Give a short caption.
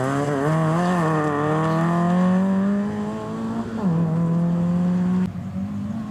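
Fiat Seicento rally car's engine revved hard, its pitch climbing and dropping again and again as the car accelerates, brakes and changes gear through the corners.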